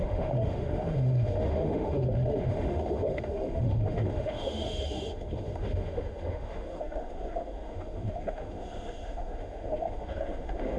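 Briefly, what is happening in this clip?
Underwater scuba breathing heard through a camera housing: a steady low water rumble.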